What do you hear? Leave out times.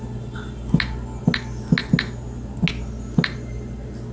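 A series of short, sharp clicks or taps, about seven in all, spaced irregularly over quiet room tone.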